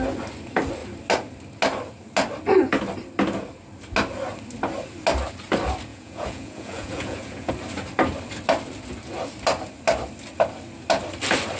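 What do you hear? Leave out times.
Wooden spatula stirring and scraping scrambled eggs in a nonstick frying pan, with irregular knocks against the pan and the eggs sizzling in oil.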